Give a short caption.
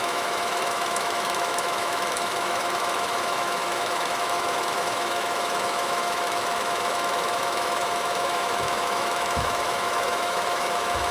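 Film projector running.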